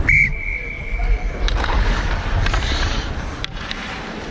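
Ice hockey referee's whistle blown right at the microphone: one loud blast about a third of a second in that settles into a steady high tone held for over a second, signalling a stoppage of play. Skates and sticks then scrape and click on the ice.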